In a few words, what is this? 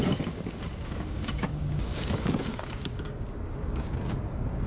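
plastic bag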